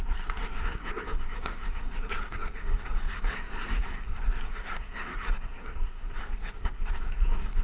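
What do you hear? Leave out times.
Trek Rumblefish Pro mountain bike ridden fast down a dirt singletrack: wind buffets the chest-mounted camera's microphone in a steady low rumble, over the rush of the tyres on dirt, with frequent sharp clicks and knocks as the bike rattles over bumps.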